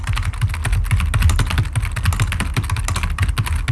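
Fast typing on a computer keyboard: a quick, even run of keystroke clicks.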